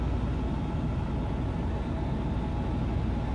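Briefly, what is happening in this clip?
Helicopter in flight heard from inside the cabin: a loud, steady drone of engine and rotor with a deep rumble underneath and a few thin, steady whining tones above it.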